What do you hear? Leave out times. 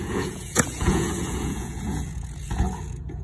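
Mountain bike rolling over a dirt jump track, tyres rumbling on packed dirt.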